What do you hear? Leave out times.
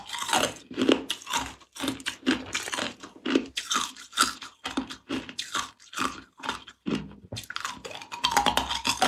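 Ice cubes bitten and crunched between the teeth close to the microphone: a dense run of sharp cracks and crunches.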